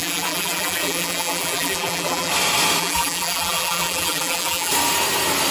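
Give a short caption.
Band sawmill cutting through a large log: a steady mechanical whine and rasp of the blade in the wood, swelling a little as it bites harder.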